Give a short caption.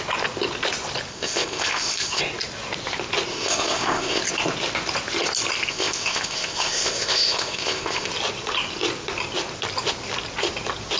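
Close-miked eating: irregular crunching and chewing of food, including a lettuce wrap of pork belly.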